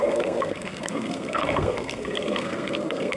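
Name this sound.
water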